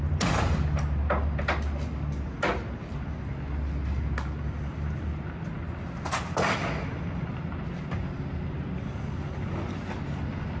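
Truck engine idling with a steady low hum that mostly dies away about five and a half seconds in, with three sharp bangs over it, the loudest about half a second in and about six and a half seconds in.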